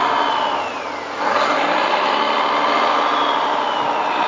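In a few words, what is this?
RC truck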